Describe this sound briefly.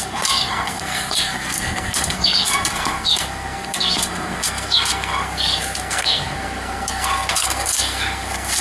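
A shovel scraping and scooping soil in a wheelbarrow.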